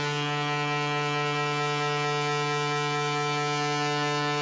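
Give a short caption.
Siren winding up.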